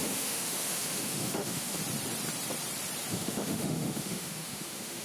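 Cyclone-force wind gusting through palm trees, with heavy rain hissing and wind buffeting the microphone: a loud, continuous rush that surges and eases slightly.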